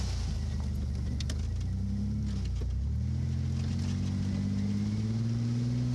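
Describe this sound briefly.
An off-road 4x4's engine pulling slowly through icy water, its revs rising and falling several times as the driver works the throttle.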